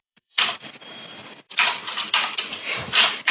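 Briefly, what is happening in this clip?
Keystrokes on a computer keyboard.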